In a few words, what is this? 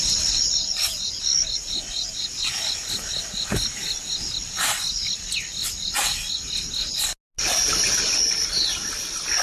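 insects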